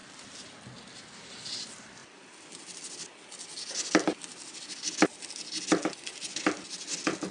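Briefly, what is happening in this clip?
Gloved hands handling rice, fillings and plastic wrap while rolling inside-out gimbap (nude kimbap): soft rustling and crinkling.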